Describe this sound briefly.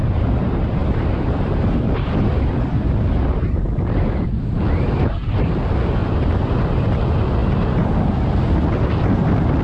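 Wind buffeting the microphone of a helmet-mounted camera on an electric scooter ridden at speed.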